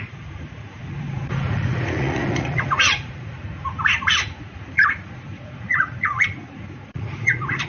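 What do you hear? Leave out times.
Caged variable pitohui calling.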